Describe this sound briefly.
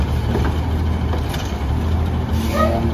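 Garbage truck's engine running with a low rumble, broken by repeated clanks and bangs.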